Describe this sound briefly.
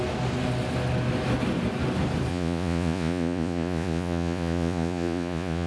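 Enclosed autorack freight cars rolling past at trackside: a steady rumble and rattle of steel wheels on the rails and the car bodies, with a steady low hum underneath.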